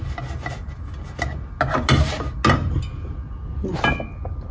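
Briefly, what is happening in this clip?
A slotted spatula scraping under and knocking against nonstick pans as small pizza bases are lifted from one pan and set down in another: several short knocks and scrapes, a couple with a brief metallic ring.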